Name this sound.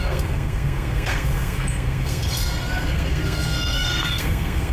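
cat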